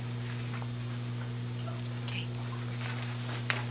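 A steady low electrical hum, with a few faint clicks and a softly spoken "okay" about two seconds in.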